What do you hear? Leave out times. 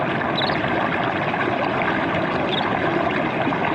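Gently flowing water trickling and splashing steadily.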